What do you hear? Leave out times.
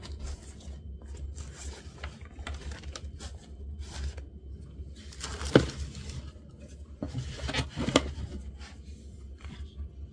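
Intermittent rustling, crinkling and scraping of a hiking shoe and its paper packing being handled in a cardboard box, with a few sharper rustles, over a steady low hum.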